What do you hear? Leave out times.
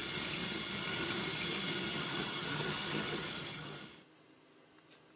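Lathe running with a buffing wheel in its chuck, a steady motor whine with the rush of a small steel plane part being polished against the wheel.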